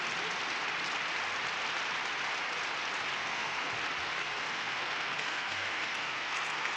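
Steady applause, a dense even patter of many hands clapping.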